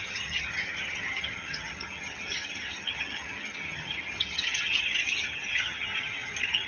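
Hot cooking water and boiled amaranth leaves poured from a pot into a plastic colander, with a faint steady splashing as the water drains through and a few small knocks.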